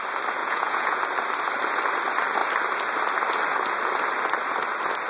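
Audience applauding steadily, a sustained even clapping from a large seated crowd, picked up on a mobile phone's microphone.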